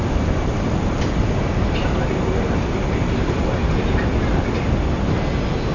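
A steady low rumble of background noise with faint, indistinct voices mixed in, and a few faint ticks.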